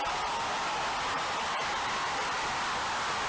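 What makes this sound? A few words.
crowd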